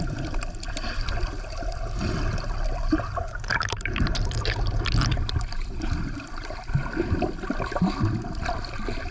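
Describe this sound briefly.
Water sloshing and gurgling around a camera held underwater, with irregular dull thuds and bubbling throughout.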